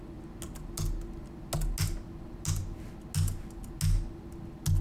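Computer keyboard keystrokes: about nine separate key presses at irregular intervals, some in quick pairs, as GDB step commands are typed and entered. A faint steady hum runs underneath.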